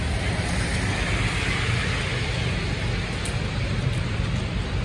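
Steady heavy rain with the hiss of tyres on a wet street; the hiss swells and fades about a second in as a car goes by.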